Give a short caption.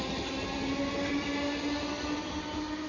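British Rail Class 313 electric multiple unit accelerating out of the station, its traction motors whining and rising steadily in pitch.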